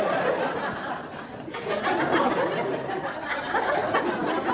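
Comedy club audience laughing steadily, easing slightly about one and a half seconds in and then picking up again.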